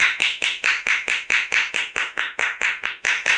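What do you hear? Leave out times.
Barber's hands tapping rapidly on a man's head in an Indian head massage.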